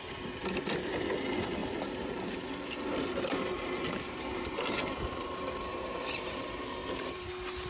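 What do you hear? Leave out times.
Electric motor and geared drivetrain of a six-wheel RC rock crawler whining steadily at crawling speed. Scattered knocks and clatters come from its tyres and chassis on rock.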